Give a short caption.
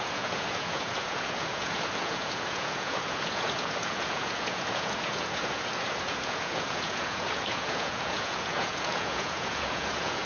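Steady rain falling on puddled, gravelly ground: a constant hiss dotted with many small drop splashes and taps.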